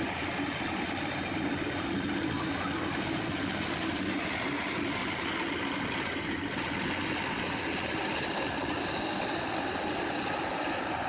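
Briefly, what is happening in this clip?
Wood lathe running while a hand-held turning chisel cuts into a spinning areca-root blank, a steady whirring and scraping.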